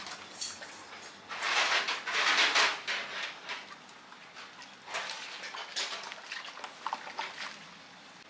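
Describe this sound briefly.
Kitchen cooking noise.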